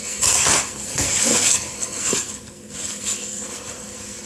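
Two light knocks about half a second in, then soft rustling and handling noises as the tabletop items are touched, over a faint steady hum.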